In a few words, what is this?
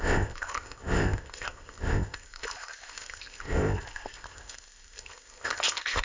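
water splashing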